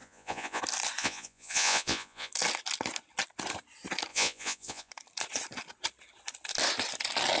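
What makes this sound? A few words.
packaging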